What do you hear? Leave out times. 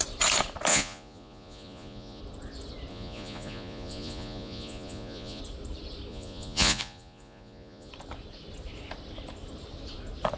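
Gas blowback airsoft M4A1 CQBR rifle firing, each shot a sharp crack.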